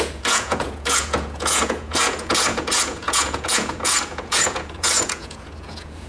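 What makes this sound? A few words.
ratchet wrench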